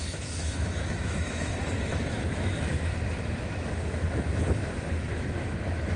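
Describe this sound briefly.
Norfolk Southern freight train's covered hopper cars rolling steadily past with a continuous low rumble of steel wheels on rail.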